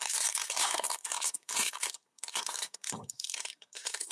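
A trading card pack wrapper being torn open and crinkled in the hands, with the cards being handled, in a run of irregular crinkles and rustles with short pauses.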